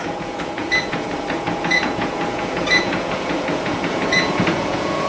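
Home treadmill running, with a steady motor hum and a light pattering. Four short, sharp, high ticks come about once a second.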